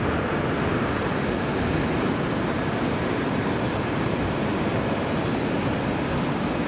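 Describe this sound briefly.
Busy city street traffic: a steady, dense noise of passing cars.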